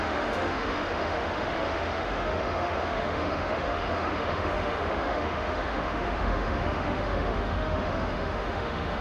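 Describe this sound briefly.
Jet engines of a British Airways Boeing 747-400, Rolls-Royce RB211s, running at low taxi power as the airliner taxis, a steady jet noise.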